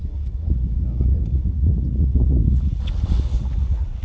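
Wind buffeting the action camera's microphone: a rough low rumble throughout, with a lighter hiss joining about three seconds in.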